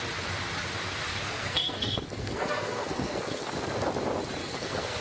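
Heavy rain pouring onto a wet road in gusty wind, with vehicles driving through. A vehicle horn toots briefly about two seconds in.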